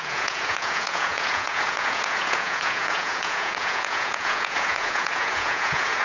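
Audience applauding steadily. Over it come sharper, louder claps from one person close to the microphone, about three a second, which stop about four and a half seconds in.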